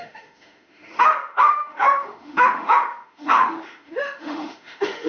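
Small dog barking repeatedly in agitation at a cardboard paper-towel tube, a run of about ten short barks starting about a second in.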